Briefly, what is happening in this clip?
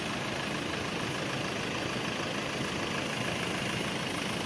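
Ford Duratorq 2.2 four-cylinder diesel in a Land Rover Defender idling steadily, heard close up over the open bonnet.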